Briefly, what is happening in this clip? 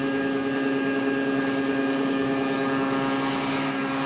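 Radio-controlled scale MD 500 helicopter flying, its motor and rotors giving a steady whine.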